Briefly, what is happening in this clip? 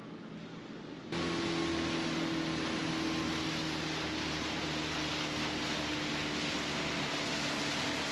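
Steady hum of a Leopard 45 catamaran's diesel engines motoring under way, with water rushing past the hull.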